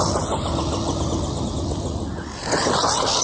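Tamiya Grasshopper II RC buggy driving across grass: its 23-turn brushed electric motor and gearbox whirring with a steady rattle. The sound grows louder again about two and a half seconds in.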